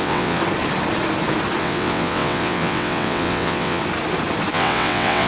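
Steady rushing background noise, like running water, with no clear event standing out; it changes abruptly at an edit about four and a half seconds in.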